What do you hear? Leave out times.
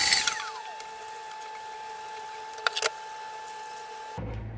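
Shop vacuum running, its hose nozzle sucking dust and loose char off a burnt wood board.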